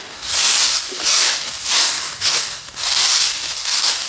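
Dry fallen leaves rustling and crackling as hands sweep and scoop through the leaf litter, in a string of short bursts.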